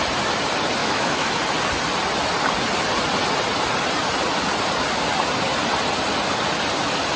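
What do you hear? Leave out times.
Steady rushing of water from the Urach waterfall, cascading and tumbling over rocks in a fast, shallow stream.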